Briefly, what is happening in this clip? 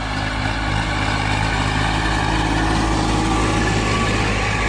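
Kubota B2420 compact tractor's three-cylinder diesel engine running steadily under load at about 2000 rpm while pulling a ridger through the soil.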